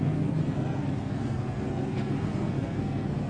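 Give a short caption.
Steady low mechanical rumble with a faint hum, unchanging throughout.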